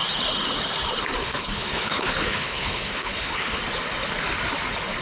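Shallow creek water running over a gravel bed, a faint steady wash, with a few small clicks over it.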